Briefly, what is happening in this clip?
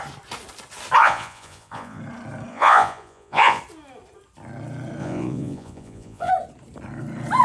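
A dog barking over and over.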